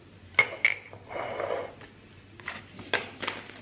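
A table knife clinking several times against a glass jar of fig jam and a plastic plate, with a short scrape of jam being spread on bread between the clinks.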